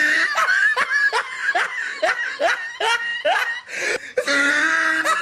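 A person laughing loudly in a quick run of 'ha' bursts, about two to three a second. The laughter breaks off briefly about four seconds in, then starts again.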